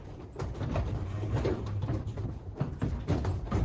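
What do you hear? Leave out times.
Heifers' hooves knocking and scraping on the wooden ramp and floor of a livestock trailer as they shift and turn, with many short knocks over a steady low rumble.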